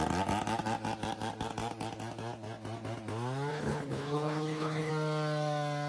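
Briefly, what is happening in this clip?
A two-stroke chainsaw cuts through a felled tree trunk.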